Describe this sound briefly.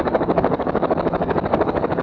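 Small multirotor drone's motors and propellers humming steadily, picked up by its onboard camera: an even rush with a few steady tones held throughout.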